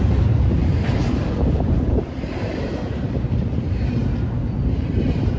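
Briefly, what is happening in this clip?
Metra commuter train passing close by.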